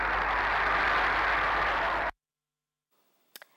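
Old archival film soundtrack: an even rushing noise with a low hum underneath. It cuts off suddenly about two seconds in, leaving near silence with a couple of faint clicks.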